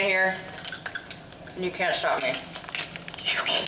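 A short murmured voice sound at the start, then a few light clicks and clinks with more brief, soft voice sounds.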